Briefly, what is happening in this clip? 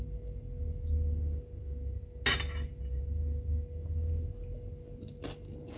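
Metal fork and spoon clinking and scraping against a ceramic plate as rice is scooped: scattered sharp clicks.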